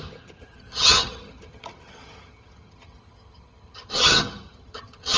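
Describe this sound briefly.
A hand saw file rasping across the steel teeth of a 7-point handsaw.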